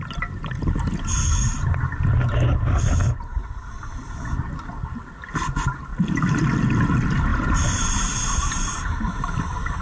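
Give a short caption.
Scuba diver breathing through a regulator underwater.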